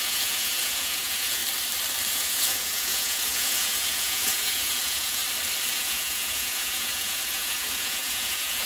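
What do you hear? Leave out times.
Pork medallions and apple pieces frying in sweet chilli sauce in a pan on a portable gas stove.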